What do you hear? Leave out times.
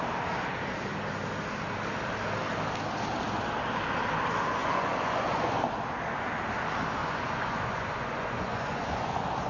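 Street traffic noise: cars passing on a wet road, their tyre hiss swelling and fading several times.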